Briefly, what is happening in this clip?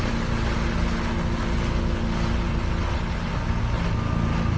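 Tanker truck's engine running steadily under a continuous rushing noise as thick black liquid sprays high out of the top of the tank.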